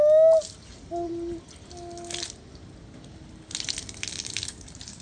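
Rainwater dripping and splashing on wet concrete, with a brief patch of louder splashing about four seconds in. Over it, three or four short whistle-like tones in the first two and a half seconds, the first one loudest and rising slightly.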